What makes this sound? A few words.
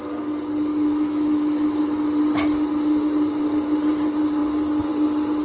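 machine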